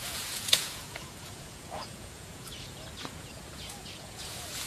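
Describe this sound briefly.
Many short, faint rising-and-falling calls from marsh animals, scattered throughout. A few brief rustling swishes break in.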